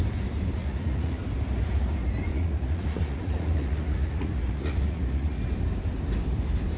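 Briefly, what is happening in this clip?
Freight train cars rolling past: a steady low rumble of steel wheels on the rails, with a few sharp clicks from the wheels passing over the rail.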